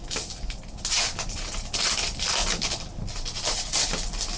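Foil trading-card pack wrapper crinkling and tearing as it is pulled open by hand, in a series of short, crisp rustles.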